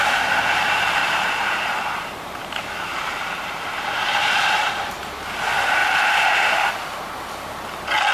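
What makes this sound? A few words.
concrete finishing tool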